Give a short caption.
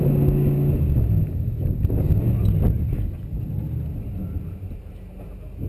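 Off-road vehicle's engine revving unevenly under load as it crawls up over rocks.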